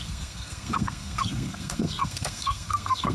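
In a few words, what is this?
chicken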